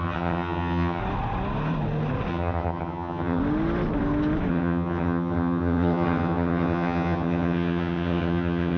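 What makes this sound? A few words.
car engine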